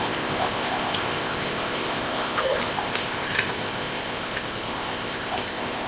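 Shallow stream running over stones, a steady rush of water, with a few faint ticks and plips near the middle.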